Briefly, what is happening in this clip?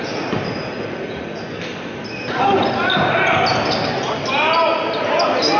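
Basketball game sounds on a gym's hardwood court: the ball bouncing, sneakers squeaking and voices echoing in the large hall.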